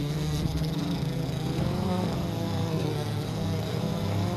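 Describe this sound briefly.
FPV aircraft's motors and propellers running in flight, heard close up from the aircraft's own camera: a steady buzz whose pitch keeps rising and dipping.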